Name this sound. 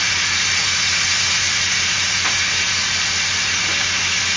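train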